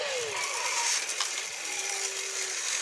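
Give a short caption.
Remote-controlled excavator's small motors and gearing whirring and whining as the boom lifts and the cab swings, the pitch rising and falling as each motion starts and stops.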